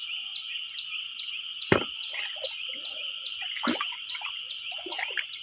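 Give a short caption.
A steady outdoor chorus of calling insects and frogs.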